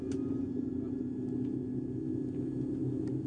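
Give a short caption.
Boeing 787-9 engine starting, heard from inside the cabin: a steady low rumble with a hum that slowly rises in pitch as the engine spools up.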